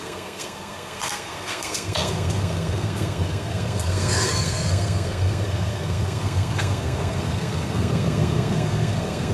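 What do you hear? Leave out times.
Steady hum of glassblowing studio equipment, broken by a few sharp metallic clinks of a steel blowpipe on steel.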